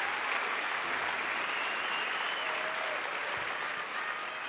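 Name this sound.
applause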